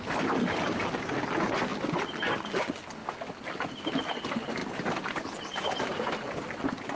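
Elephants' feet treading through wet mud and broken bamboo and branches, with dense crackling and snapping of the debris underfoot.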